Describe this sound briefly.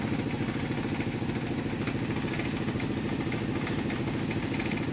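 A small engine or motor running steadily with an even, rapid pulse and no change in speed.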